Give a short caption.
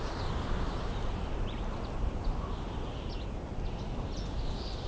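Mountain ambience.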